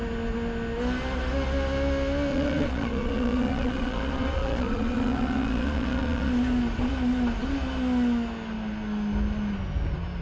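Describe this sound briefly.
Race-prepared VW Scirocco rally car's engine heard from inside the cockpit, running hard up a hill climb. The revs climb and drop again and again with gear changes.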